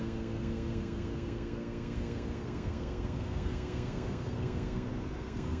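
Honda CBR1000RR inline-four engine running at a steady cruising speed, its note holding one pitch with no revving, over a low rush of wind on the helmet-mounted microphone.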